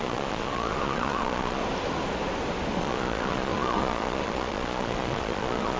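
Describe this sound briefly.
Steady rushing of flowing river water.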